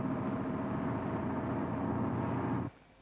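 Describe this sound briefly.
Double-decker bus engine running while the bus is driven, with a steady higher-pitched tone above the engine note.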